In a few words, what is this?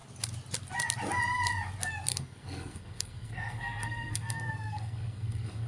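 animal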